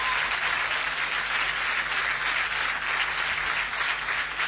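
Audience applauding: dense, even clapping that thins a little near the end.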